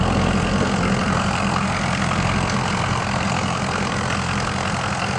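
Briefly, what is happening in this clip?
A 2004 Ford F350 Super Duty's 6.0-litre V8 diesel engine idling steadily.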